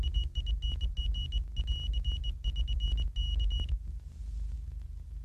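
Morse code on a wireless telegraph: a high tone keyed on and off in short and long beeps, stopping about three and a half seconds in, over the steady low hum of an old film soundtrack.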